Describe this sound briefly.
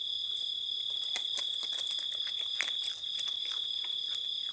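Crickets chirping in a steady, unbroken high-pitched night chorus, with scattered faint clicks and taps over it.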